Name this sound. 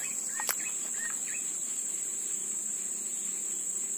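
insects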